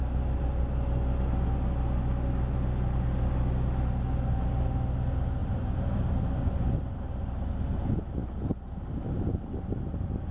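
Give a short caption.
Hamm 3410 single-drum soil compactor's diesel engine running steadily as the roller drives over gravel, a deep, even drone.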